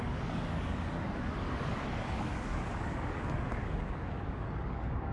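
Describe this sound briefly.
Road traffic on a wide multi-lane city street: a steady noise of passing cars, with a low rumble.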